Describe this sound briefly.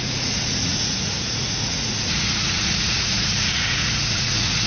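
Richpen 213 airbrush with a 0.3 mm nozzle spraying paint, a steady hiss of compressed air.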